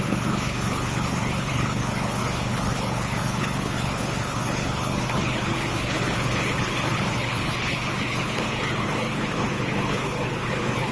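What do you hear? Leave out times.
Husqvarna riding lawn tractor's engine running steadily.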